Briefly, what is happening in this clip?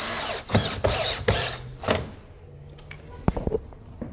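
DeWalt 18-volt cordless drill driving screws into a wooden door jamb in several runs.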